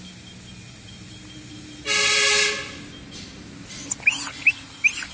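A single steady horn-like blast, under a second long, about one and a half seconds in, the loudest sound. It is followed by a handful of short high chirps.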